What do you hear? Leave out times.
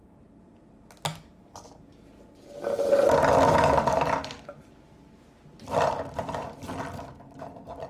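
Scissors snipping through raw chestnut shells on a wooden board.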